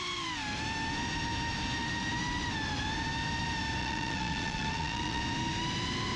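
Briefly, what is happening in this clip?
Onboard audio of a drone's electric motors and propellers: a loud, high whine with overtones over a rush of air.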